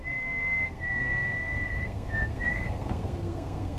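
A person whistling a slow tune in clear held notes that step a little up and down in pitch, stopping about three seconds in.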